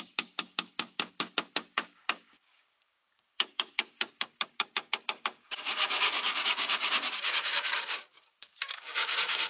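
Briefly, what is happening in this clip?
Hand tools working wooden wall-cladding boards.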